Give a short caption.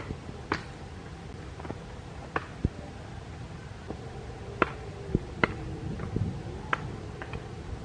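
A machete chopping at a wooden stake: sharp single knocks at an irregular pace, about twenty in all, some louder than others.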